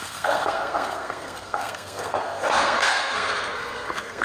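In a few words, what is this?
footsteps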